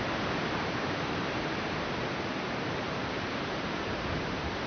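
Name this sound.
ambient noise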